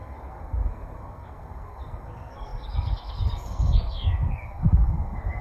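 Small birds chirping in the background, with a quick trill about two and a half seconds in and a few short calls after, over a steady hiss. Soft low thumps come and go throughout.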